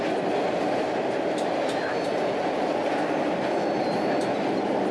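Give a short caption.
Running noise inside an MBTA Orange Line subway car, heard from inside the car.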